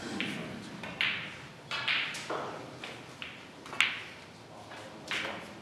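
Snooker balls being played: the cue tip strikes the cue ball, followed by a series of sharp clicks and knocks as balls hit one another and the cushions. The loudest knock comes about three and a half seconds in.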